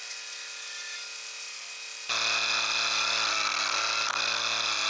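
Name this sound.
tractor engine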